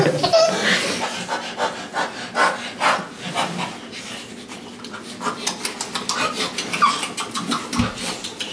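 Baby laughing, loudest in the first second, then quieter, with short breathy panting from a man imitating a dog.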